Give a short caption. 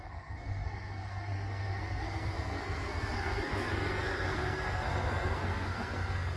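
The Cassiopeia Kikō train, a locomotive hauling silver E26-series passenger cars, passes close by. Its rumble builds to a peak as the train goes past.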